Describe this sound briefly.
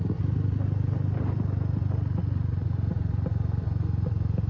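Royal Enfield Classic 350's single-cylinder engine running through an aftermarket exhaust while riding.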